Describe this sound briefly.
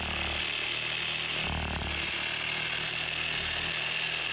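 Power saw running and cutting through steel exhaust pipe with a coarse wood-cutting blade, a steady loud buzzing grind; the blade's teeth are too big for the thin metal.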